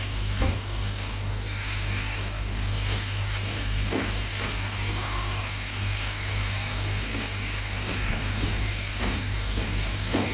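Electric sheep-shearing handpiece on a flexible drive shaft running steadily as it cuts through the fleece: an even buzz with a low hum under it.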